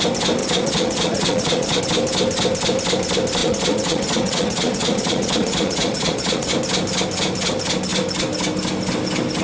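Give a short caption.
Water spraying.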